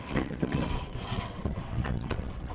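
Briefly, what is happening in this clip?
Fishing reel under load on a hooked tuna, clicking and ratcheting irregularly, over the low steady rumble of the boat's engines idling in neutral.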